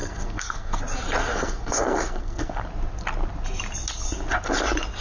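Close-miked eating sounds from a bowl of hotpot: a few slurps, the longest about one and a half seconds in and another near the end, between wet clicks and smacks of chewing.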